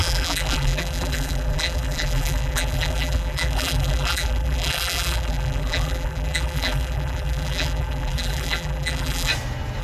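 Wood lathe turning a bowl slowly, a low steady hum with light ticks about twice a second, while wax finish is rubbed onto it with paper towel.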